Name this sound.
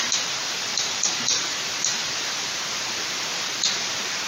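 computer mouse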